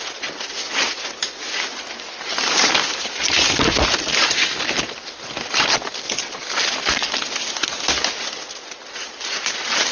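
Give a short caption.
Broad leaves being torn off their stems and rustled as they are picked by hand.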